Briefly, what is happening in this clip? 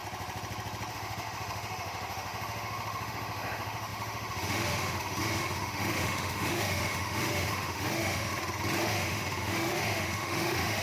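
Bored-up Honda Grand's single-cylinder four-stroke engine, fitted with a reworked camshaft, idling.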